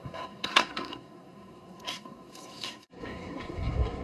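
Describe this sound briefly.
A pen scratching across a paper memo pad in a few short strokes.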